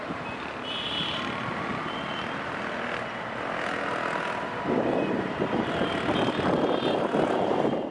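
City road traffic: motorcycles and cars passing, with short horn toots. About four and a half seconds in, a louder vehicle passes, and the sound then cuts off suddenly.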